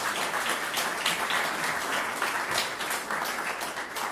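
Audience applauding, many hands clapping at once in a dense patter that begins to thin near the end.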